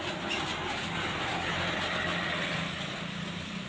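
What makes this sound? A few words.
bus horn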